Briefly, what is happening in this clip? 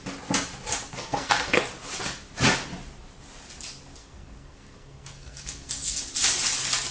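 Hands handling trading cards and packs on a glass counter: a run of light clicks and taps of card stock being sorted.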